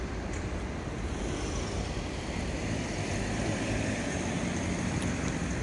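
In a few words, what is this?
traffic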